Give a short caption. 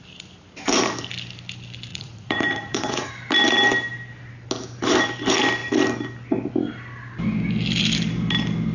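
Dry pinto beans poured and dropped by hand into a ceramic bowl, clicking and rattling against the bowl and each other in several spurts.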